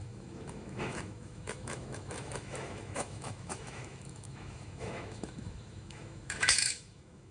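A bawor durian's thick, spiny husk being pried open along its seam with a knife blade: a run of irregular cracks and clicks as the rind splits, then a louder rasp about six and a half seconds in.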